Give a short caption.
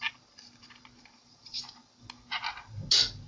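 Small clicks and scratches of paper and fingernails being handled on an LED light pad.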